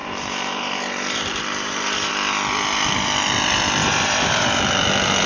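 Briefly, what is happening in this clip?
A 1/4-scale Curtiss Robin B-1 model's MBM 32 cc four-stroke gasoline engine and propeller drone steadily in flight.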